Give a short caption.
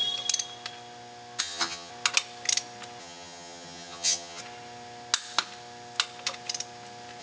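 Torque wrench ratcheting and clicking on flywheel bolts being brought to final torque.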